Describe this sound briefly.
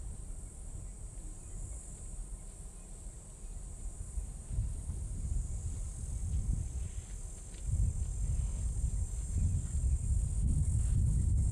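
Steady high-pitched drone of insects in dry bushveld.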